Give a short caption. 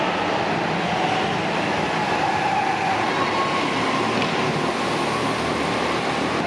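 Several go-karts running laps on an indoor track: a steady, loud mechanical drone of kart engines whose pitch drifts up and down as karts speed up, slow and pass.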